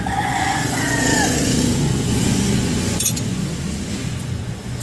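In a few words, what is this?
vehicle engine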